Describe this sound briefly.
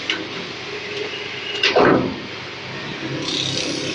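CNC metal spinning lathe forming sheet metal over a spinning mandrel.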